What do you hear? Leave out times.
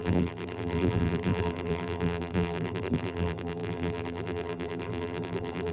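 Kubota DC70 Plus combine harvester running steadily under load while cutting and threshing rice: a constant engine and machinery drone with a steady hum.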